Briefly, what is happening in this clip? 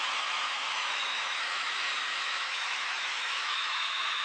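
Handheld hair dryer running steadily on the cool setting, blowing on a Shih Tzu puppy's face: an even rush of air with a faint thin whine above it.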